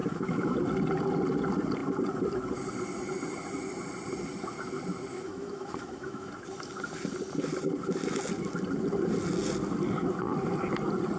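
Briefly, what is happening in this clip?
Scuba diver breathing through a regulator underwater.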